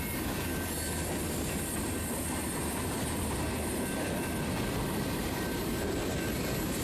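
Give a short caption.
Freight cars rolling past close by at speed: a steady rumble of steel wheels on the rails with clattering over the rail joints, and a thin steady high tone above it.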